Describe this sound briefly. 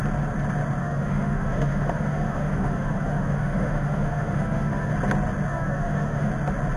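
A motor vehicle's engine running steadily, a loud low drone that holds the same pitch throughout.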